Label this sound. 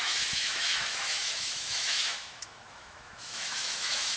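hiss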